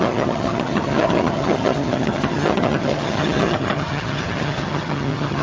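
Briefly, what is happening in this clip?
EG2Tv 'Ivolga' five-car DC electric train approaching, passing close by and moving away.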